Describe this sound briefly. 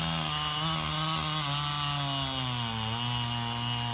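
Echo CS-7310P two-stroke chainsaw cutting through a squared timber beam. Its engine pitch sags under load.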